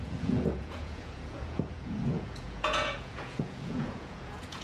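Long-handled paddle stirring thick rice porridge in a large aluminium cooking pot: a stirring stroke about every second and a half, with sharp knocks of the paddle against the pot wall and a brief clatter near the middle.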